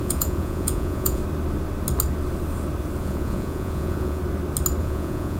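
Computer mouse clicking: several faint, sharp clicks, some in quick pairs, over a low steady hum.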